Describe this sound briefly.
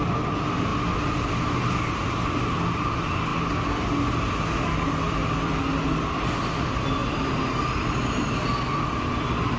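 Rubber-tyred metro train running, with a continuous rumble and a steady whine.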